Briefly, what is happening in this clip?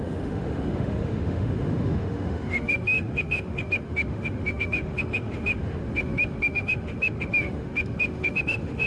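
Wind rush and road noise of a motorcycle ride.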